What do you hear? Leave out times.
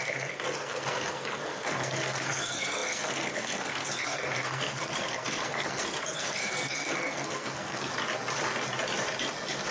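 Plastic balls and marbles rolling and clattering through a plastic block marble run: a steady stream of small clicks and knocks, with the motorised paddle conveyor lift running underneath.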